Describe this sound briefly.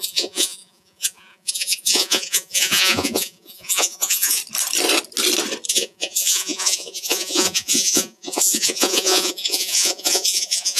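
Screwdrivers prying at the plastic housing of an LED headlight: irregular clicks, snaps and scraping as plastic clips pop loose and the plastic parts knock against each other.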